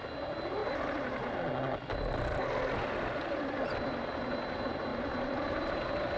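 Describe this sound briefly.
RC car driving: its motor whine rises and falls in pitch over a steady rush of tyre and ground noise.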